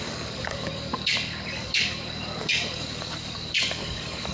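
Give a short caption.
Tropical forest ambience: a steady, high-pitched insect drone with several short, sharp, high chirps at irregular intervals.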